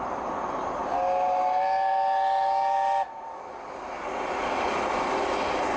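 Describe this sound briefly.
LNER A4 steam locomotive 60007 Sir Nigel Gresley approaching with a steady rushing noise.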